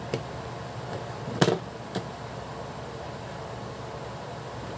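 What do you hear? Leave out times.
A few brief knocks and taps as an engine control unit in its plastic housing and a soldering iron are handled on a workbench.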